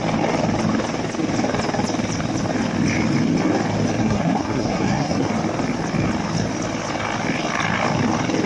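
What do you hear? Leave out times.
Mil Mi-35 helicopter's twin turboshaft engines and rotors running steadily and loud, with its rotors turning.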